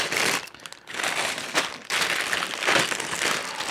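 Clear plastic bags full of LEGO bricks crinkling as they are picked up and shuffled around, in irregular rustles, loudest briefly about three seconds in.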